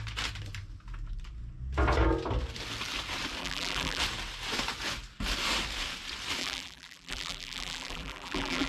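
Packaging rustling and crinkling as stamped sheet-metal body panels are handled and lifted out of a parts box, with a loud thump about one and a half seconds in.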